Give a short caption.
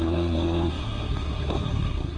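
Single-cylinder four-stroke engine of a Honda Tornado dirt bike with a 293 cc big-bore kit, running and revving on and off as the bike is ridden on a rough trail.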